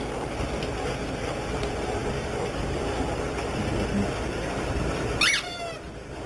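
Chihuahua puppies play-fighting, with a steady rumbling play-growl, then a short high yelp that falls in pitch near the end.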